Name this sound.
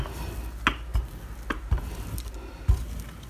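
rolling pin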